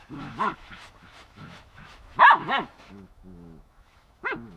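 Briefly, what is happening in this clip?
Young Samoyed barking in short, sharp yaps at a broom it is playing with, about five barks, with low growling in between.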